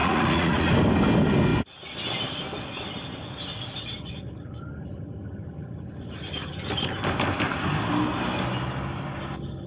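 Freight train boxcars rolling past close by, a loud steady rumble and rattle of wheels on rail that cuts off abruptly about one and a half seconds in. It gives way to a much quieter low rumble as a distant locomotive approaches, with a faint low steady hum near the end.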